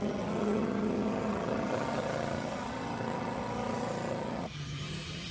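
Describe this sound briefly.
Drag-racing engines at full throttle.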